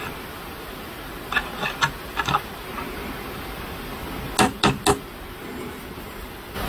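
Small taps, then three sharp clicks in quick succession about four and a half seconds in, from tweezers handling a water-slide decal in a clear plastic bowl of water.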